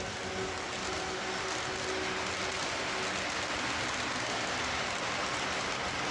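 Toy electric train, a steam locomotive pulling freight cars and a caboose, running along its track close by: a steady rolling rumble of wheels and motor that grows louder as it nears.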